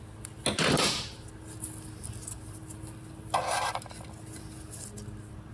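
Hand tools and a transmission valve body being handled on a steel workbench. There is a sharp clatter about a second in and a brief scraping rustle near the middle, over a faint steady hum.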